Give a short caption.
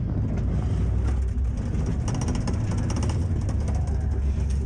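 V8 4x4 pickup truck engine heard from inside the cab, running hard under racing load with its pitch rising and falling as the driver works the throttle through corners.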